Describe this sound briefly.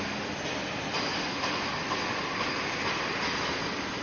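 Wire harness braiding machine running: a steady mechanical running noise with faint fine ticks, a low hum and a thin high tone.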